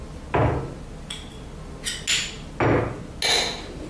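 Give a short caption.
Stone pestle pounding in a granite mortar: about half a dozen sharp stone-on-stone knocks at irregular intervals, each ringing briefly.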